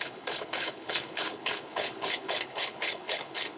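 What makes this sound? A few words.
ratchet wrench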